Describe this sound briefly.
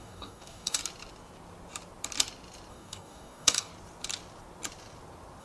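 Irregular sharp clicks and taps of hard plastic as a plastic cable drag chain is handled and fitted at its bracket on a stepper motor.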